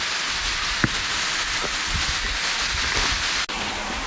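Steady hiss of waterfall spray and dripping water splashing onto rock, with a few sharp ticks.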